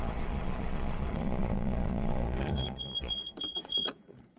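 Sailboat's inboard engine running steadily, then shut down about two and a half seconds in. As it stops, the engine panel's alarm gives a quick string of about five high beeps, followed by a few light clicks at the panel.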